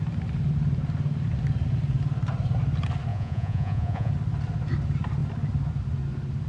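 Dogs scuffling and wrestling in dry grass and straw, with a few short rustles and snaps about halfway through, over a steady low rumble.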